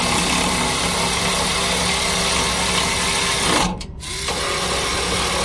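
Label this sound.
power tool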